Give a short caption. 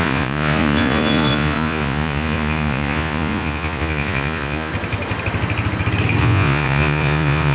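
Kawasaki Barako 175's single-cylinder four-stroke engine running steadily after a top overhaul with new piston rings and lapped valves, without valve clatter.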